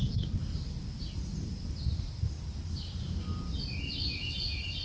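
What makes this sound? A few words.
bird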